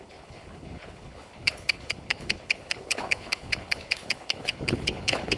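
Saddled mules trotting around a sand arena. From about two seconds in there is a quick, even clicking in time with their gait, about five clicks a second, with softer hoofbeats underneath.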